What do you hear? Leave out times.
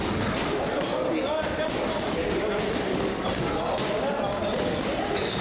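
Boxing gloves striking heavy bags: many irregular thuds and slaps over the steady din of a busy boxing gym, with indistinct voices in the background.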